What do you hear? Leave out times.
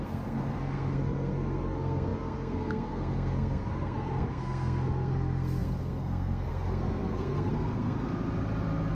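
MacLean bolter's diesel engine running as the machine trams underground.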